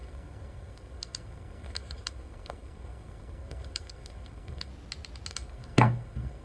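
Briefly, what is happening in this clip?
Scattered small clicks and taps of plastic casing parts and a small screwdriver being handled while a Panasonic Dentacare EW1211 water flosser is taken apart.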